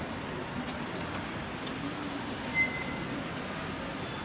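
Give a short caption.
Steady road traffic noise from cars, vans and lorries driving past on a busy multi-lane road.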